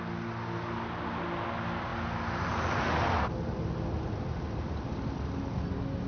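Road noise of a car passing by, swelling over about three seconds and then cutting off suddenly. It is followed by a lower, steady driving hum.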